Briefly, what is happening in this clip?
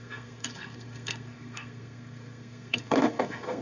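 Sharp metal clinks and knocks of engine parts, such as the valve lifters, being handled in and around the opened VW 1600 crankcase half.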